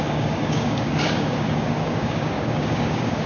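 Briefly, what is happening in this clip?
A steady low mechanical hum with an even rushing noise over it.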